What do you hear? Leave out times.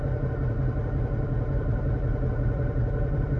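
Motorcycle engine running steadily, its pitch staying nearly level throughout.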